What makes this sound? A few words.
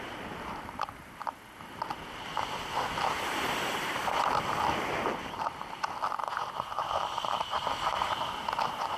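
wind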